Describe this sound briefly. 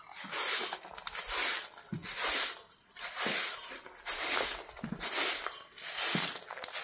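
Bundled straw broom sweeping a concrete floor.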